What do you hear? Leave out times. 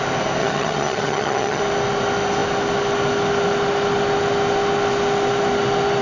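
SMTW H163 plain cylindrical grinder running, heard at its wheel head: a steady machine hum with a few held tones, mostly the fan of the 15 HP grinding-wheel motor.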